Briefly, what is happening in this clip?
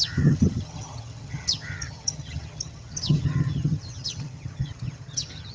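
Birds chirping and calling over open farmland: many short high chirps and repeated arched calls.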